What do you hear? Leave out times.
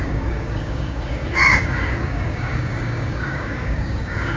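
A crow cawing.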